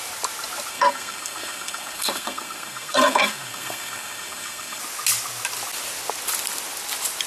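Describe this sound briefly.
Food-prep handling sounds: a bamboo spit and a knife knocking and scraping against a steel tray as a whole chicken is skewered. The sound comes as scattered clicks and knocks.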